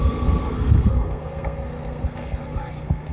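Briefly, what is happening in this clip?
A 1/8 or 1/7 scale RC car launching at full throttle up a sand dune.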